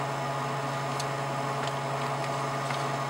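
Steady low electrical hum over a faint hiss, with a single faint click about a second in.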